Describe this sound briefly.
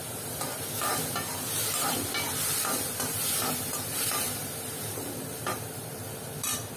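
Diced tomatoes sizzling in ghee in a steel kadhai.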